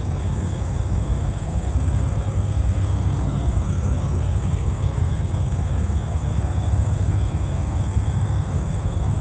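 Steady outdoor ambience: a constant low rumble with an even, high hiss above it, unchanging throughout.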